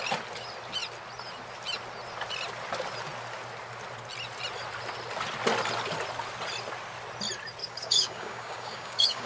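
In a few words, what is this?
bird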